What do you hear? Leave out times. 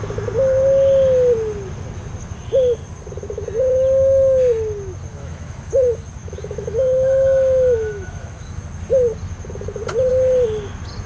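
Barbary dove (puter pelung) cooing.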